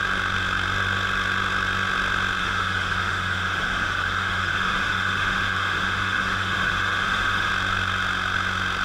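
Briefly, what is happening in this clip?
Top80 single-cylinder two-stroke paramotor engine and propeller running steadily in flight, heard close up from the frame.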